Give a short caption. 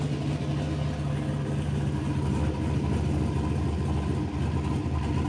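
Turbocharged engine idling steadily under the hood, giving off the unusual noise that appeared after a boost spike, which the owner suspects points to overboost damage.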